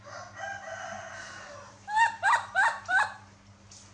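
A rooster crowing: one long drawn-out call, then four short, loud calls in quick succession.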